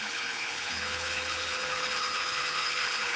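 Electric drill running steadily as a quarter-inch bit bores through a plastic drain pipe.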